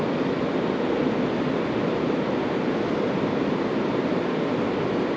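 A steady, even rushing noise with no pitch or rhythm to it, deepest in tone.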